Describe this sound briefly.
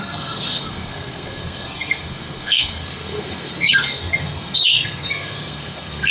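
Wild birds chirping in short, scattered high notes, several calls overlapping, over a faint steady background hiss.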